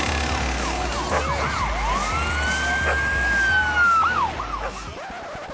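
Police siren wailing, its pitch rising and falling in repeated sweeps with one long drawn-out wail in the middle, over a low rumble. It cuts off abruptly about five and a half seconds in, leaving silence.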